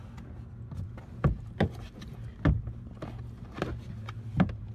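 Plastic glove box of a 2013 Dodge Avenger being pressed into the dash, its clips snapping into place: a few sharp clicks and knocks, the loudest three between about one and a half and three seconds in, then fainter ones, over a low steady hum.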